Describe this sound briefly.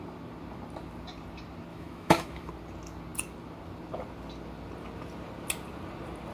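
Snow crab leg shells being cracked and snapped apart by hand.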